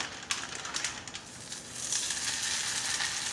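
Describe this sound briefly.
Keto coconut-flour tortilla going into a hot, lightly oiled cast-iron skillet.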